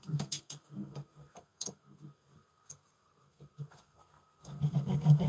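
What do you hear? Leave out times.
Rusty cast-iron fly press being handled: scattered metal clicks and knocks.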